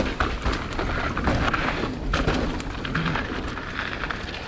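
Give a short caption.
Mountain bike being ridden up a rocky dirt trail: steady wind rumble on the microphone with tyres on dirt and stones and scattered clicks and rattles from the bike.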